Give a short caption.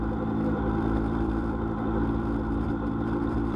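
Engine of the vehicle being ridden, running steadily at cruising speed.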